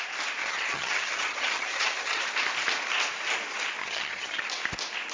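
Audience applauding, starting suddenly and thinning to a few separate claps near the end.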